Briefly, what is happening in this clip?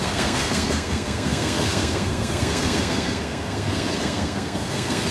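Freight cars of a mixed freight train rolling past at close range: a steady rumble of steel wheels on rail, with repeated clickety-clack as the wheels cross rail joints.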